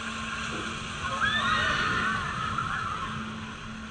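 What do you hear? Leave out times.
Drop-tower ride seat climbing the tower, with a steady low hum and a hiss of wind and park background.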